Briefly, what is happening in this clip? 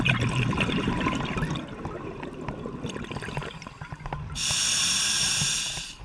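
A scuba diver breathing through a regulator underwater.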